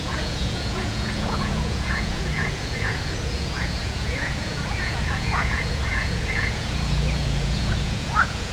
Soundscapes > Nature
250515 21h06 Albi - Parc Pratgraussals lac - North
Subject : Recording a park in Albi called PratGraussal, which has a lake. Date YMD : 2025 05 15 (Thursday) 21h06 Location : Albi 81000 Occitanie France. Hardware : Tascam FR-AV2, Rode NT5 in a ORTF configuration with WS8 windshields. Weather : Processing : Trimmed and Normalized in Audacity. Probably some fade in/out.